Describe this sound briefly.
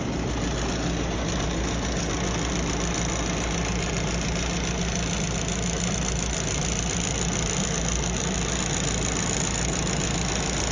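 John Deere 6420L tractor's four-cylinder turbodiesel idling steadily, heard from inside the cab.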